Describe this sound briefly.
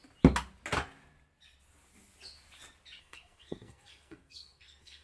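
Hard plastic knocks and clatter as a wet/dry vacuum cleaner's hose and fittings are handled and attached; the motor is not running.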